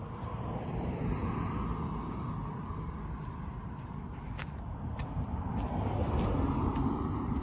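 Cars passing on a city street: two swells of tyre and engine noise, the first about one and a half seconds in and the louder one near the end as a sedan goes by close.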